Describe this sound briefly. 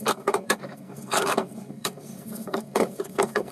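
Metal dumbbell parts clinking and tapping as they are handled, in many sharp, irregular knocks.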